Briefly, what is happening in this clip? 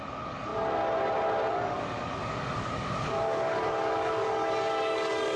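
Freight locomotive air horn sounding for a grade crossing.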